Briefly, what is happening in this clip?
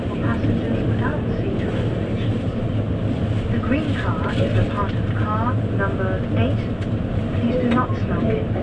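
Running noise of an E257 series limited express train heard from inside the passenger car: a steady low rumble of the train moving along the track. People's voices can be heard over it.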